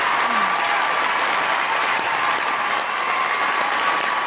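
Large audience applauding steadily, with individual hand claps close by standing out from the mass of clapping.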